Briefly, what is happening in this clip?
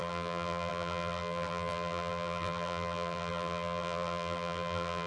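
Steady mechanical hum with a constant high whine held on one pitch.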